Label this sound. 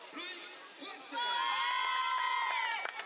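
crowd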